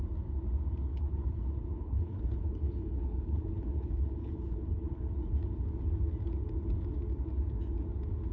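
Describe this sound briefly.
Cabin noise of a Boeing 737 taxiing: the jet engines at low taxi power give a steady deep rumble with a steady hum over it.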